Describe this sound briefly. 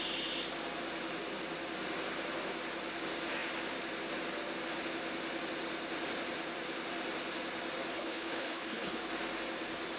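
Friction riveting machine's spindle running at high speed, spinning a metal rivet pressed into a polymer plate: a steady mechanical whine over a hum.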